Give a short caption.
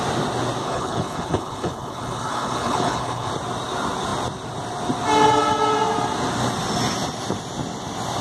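WDP-4 EMD diesel locomotive's horn sounding over the steady rumble of the running train.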